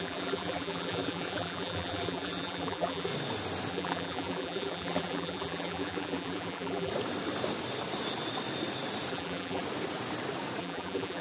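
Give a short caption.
Steady rush of a river flowing over rocks, with a few light clicks from cooking gear being handled.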